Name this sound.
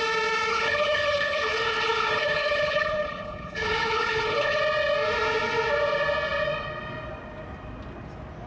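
siren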